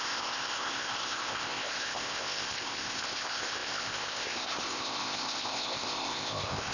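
Water from a spring spout splashing steadily onto rocks, a continuous rushing hiss.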